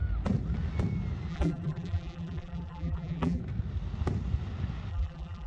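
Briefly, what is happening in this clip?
Fireworks display: aerial shells bursting with sharp bangs at irregular intervals, several in quick succession at times, over a steady low rumble.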